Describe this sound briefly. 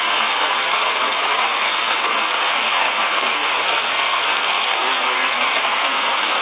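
Steady hiss of static from an Eton Elite Traveler portable radio tuned to 1260 kHz on the AM (medium wave) band.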